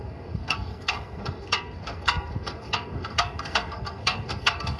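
Sharp metal clicks, two or three a second and unevenly spaced, from the throttle lever of a Yamaha snowblower's carburettor being worked back and forth by hand and snapping against its stops. A stiff, gummed throttle shaft is being loosened: the cause of the engine racing at idle and not dropping back to low revs.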